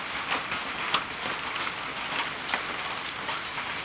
Blackland, Austin, TX, USA - Rain After the Eclipse 2
Recorded with a Pair of DPA4060s and a Marantz PMD661